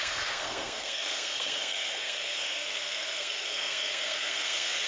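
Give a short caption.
A KACNON VC43 3-in-1 handheld vacuum/air duster runs as a blower through its inflation nozzle, filling a nylon storage bag with air. A few handling clicks come first.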